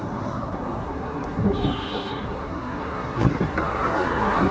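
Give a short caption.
Slow freight train rolling by.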